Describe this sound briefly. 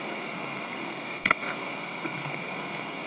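Computer mouse clicking.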